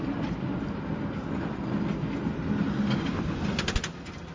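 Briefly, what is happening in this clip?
San Francisco cable car in motion, heard from aboard the open car.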